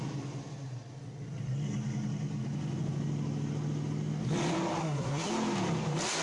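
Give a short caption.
Audi R8's 4.2-litre V8 through an aftermarket QuickSilver exhaust, loud.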